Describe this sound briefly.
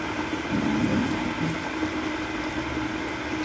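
A steady low mechanical hum, like a running motor.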